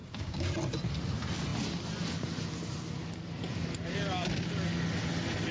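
A police patrol car's engine running with a steady low hum under a haze of road and outdoor noise, heard from inside the car.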